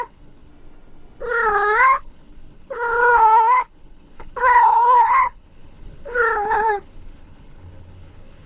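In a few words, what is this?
cat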